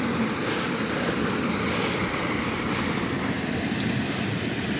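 A river flowing, a steady rushing of water.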